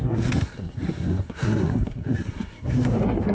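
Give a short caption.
Wind buffeting the microphone in uneven gusts, with a few scattered footsteps and scuffs on stone steps.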